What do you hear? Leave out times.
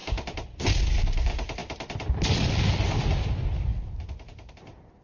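Rapid gunfire, many shots in quick succession like machine-gun bursts.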